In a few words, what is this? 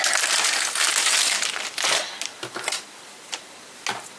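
plastic bag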